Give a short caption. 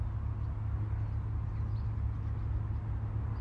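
Countryside ambience.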